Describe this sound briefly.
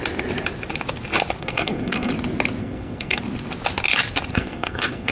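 Small screwdriver turning screws out of the plastic housing of an LED disco bulb: faint, scattered clicks and scrapes of metal on screw heads and plastic.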